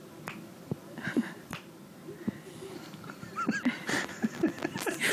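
Two sharp clicks in the first half, then, from about three and a half seconds in, a newborn baby's small grunts, squeaks and breathy sounds.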